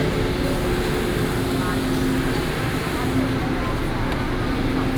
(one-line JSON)
{"title": "嘉義火車站, Taiwan - Walking at the train station", "date": "2018-02-17 08:12:00", "description": "Walking at the train station, From the station lobby to the station platform, The train arrived\nBinaural recordings, Sony PCM D100+ Soundman OKM II", "latitude": "23.48", "longitude": "120.44", "altitude": "35", "timezone": "Asia/Taipei"}